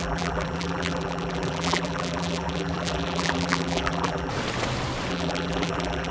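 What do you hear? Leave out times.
Shallow creek water running over rocks, a steady rush of flowing water close to the microphone.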